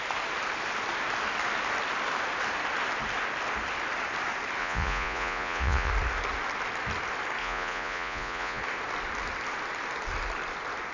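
Audience applauding steadily, thinning out near the end, with a few low thumps in the middle.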